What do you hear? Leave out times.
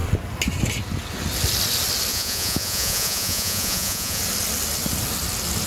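Soy-glazed Cornish hens and onions sizzling in sauce in a large wok over a fire, a steady hiss over a low rumble.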